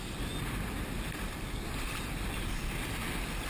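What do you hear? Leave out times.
Water lapping and splashing against a kayak hull.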